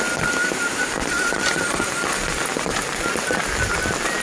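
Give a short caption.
Steady rain falling on roofs and ground.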